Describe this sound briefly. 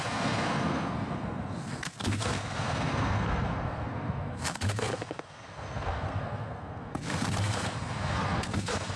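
Aerial fireworks shells bursting overhead in a rapid, nearly unbroken run of sharp bangs and booms.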